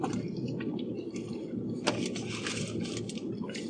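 Steady low hum inside a car cabin, with a few faint clicks and small eating and drinking noises, one sharper click about two seconds in.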